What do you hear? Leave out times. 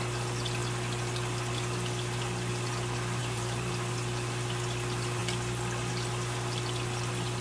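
Aquarium filter running: water trickling and bubbling steadily over a constant low hum.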